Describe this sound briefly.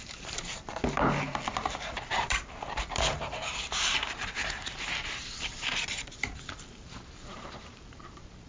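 Smartwatch packaging being handled and opened: a scattered series of sharp taps and clicks.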